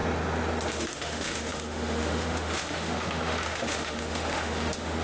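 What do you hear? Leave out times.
Forestry forwarder's diesel engine running steadily while its hydraulic crane grapple handles brushwood.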